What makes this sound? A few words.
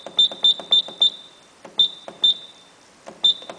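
washing machine beeper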